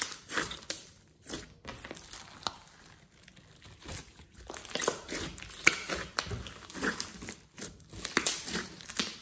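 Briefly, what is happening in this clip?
Hands squeezing, pinching and pressing a large lump of glossy slime mixed with clay and glitter, giving bursts of small crackling clicks. The bursts come in clusters.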